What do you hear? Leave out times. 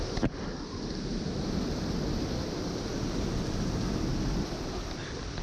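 Loud, steady rush of water and a rider sliding down an enclosed plastic water slide tube, close on the microphone.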